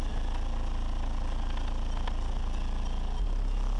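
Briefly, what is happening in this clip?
Car-audio subwoofers in a small pickup playing very loud, deep bass that holds steady low notes, shifting a few times.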